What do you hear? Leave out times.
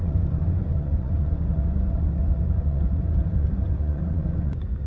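Steady low rumble of engine and road noise inside the cabin of a small Fiat mini motorhome driving at highway speed.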